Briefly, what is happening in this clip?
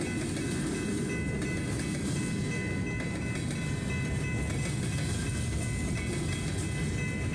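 BNSF freight train of covered hopper cars rolling past close by: a steady, loud noise of steel wheels running on the rails, with steady high ringing tones held over it.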